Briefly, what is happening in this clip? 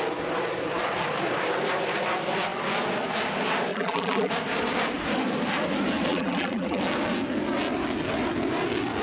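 F-35A Lightning II's single F135 afterburning turbofan jet engine at high power as the jet flies overhead: a loud, steady jet noise full of crackle.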